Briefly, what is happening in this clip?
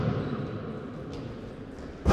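Basketball game on a wooden-sounding gym floor: a ball bouncing in repeated sharp knocks as players dribble, mixed with short high squeaks of shoes on the court and players' voices.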